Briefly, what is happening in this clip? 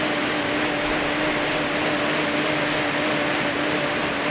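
Air bike's fan spinning fast under hard pedalling: a loud, steady whoosh with a constant hum.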